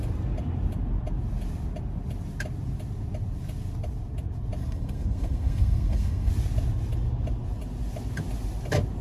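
Car cabin road and engine rumble while driving slowly, with the turn-signal relay ticking faintly about every two-thirds of a second. A single knock near the end.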